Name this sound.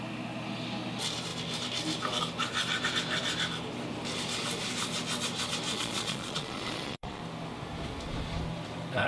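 toothbrush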